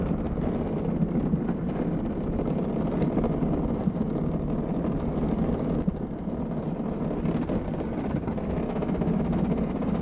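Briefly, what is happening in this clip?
Luge cart's wheels rolling fast down a paved track.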